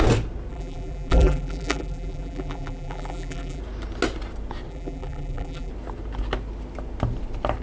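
Base cover of an Apple Time Capsule A1470 being pushed back onto the case by hand: a few sharp plastic clicks and knocks, the two loudest within the first second and a half, then a lone click about four seconds in and fainter clicks and handling near the end.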